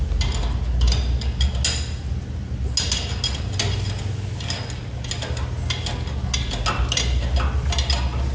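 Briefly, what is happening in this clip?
Hand tools working on steel suspension hardware: a ratchet wrench clicking as bolts are run down, with scattered clinks and knocks of metal parts being handled, over a low steady hum.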